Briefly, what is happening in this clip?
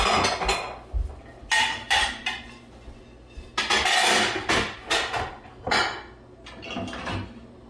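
Dishes and utensils clattering and clinking as a dishwasher is unloaded.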